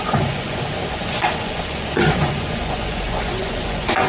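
Metal ladle scraping and knocking against a large shallow pan of simmering tteokbokki while scooping rice cakes out, about four sharp clinks over a steady hiss.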